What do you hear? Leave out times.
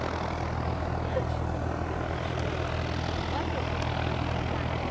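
An engine running steadily at a distance, a low hum under a hiss that sweeps slowly up and down in pitch.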